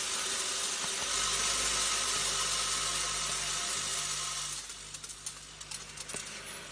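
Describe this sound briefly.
Screw and bolt weighing and packing machine running.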